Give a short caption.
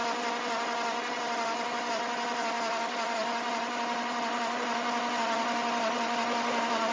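Metal lathe turning a steel ring on a truck gear-block shaft, the cutting tool taking a cut: a steady machine hum with a high, thin whine.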